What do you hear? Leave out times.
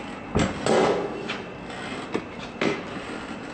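Steel hand truck frame and wheels knocking against a workbench as the dolly is turned over: about six separate clunks.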